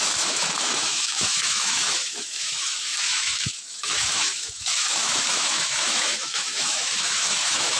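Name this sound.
vegetation rustling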